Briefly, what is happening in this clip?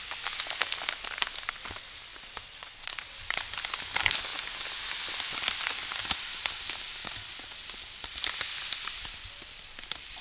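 Table salt pouring from a plastic packet into a cast iron wok: a steady hiss of falling granules.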